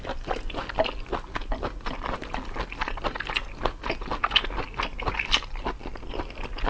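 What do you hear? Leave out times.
Close-miked chewing of cooked sea snail meat: a dense run of wet, crunchy bites and mouth smacks.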